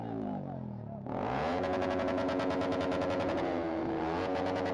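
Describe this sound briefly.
Several motorcycle engines revving hard together, their pitch climbing and dropping again and again, with short lulls between bursts.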